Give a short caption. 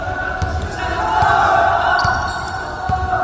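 A basketball bouncing on a hardwood gym floor as it is dribbled during play, with players' voices calling out across the court.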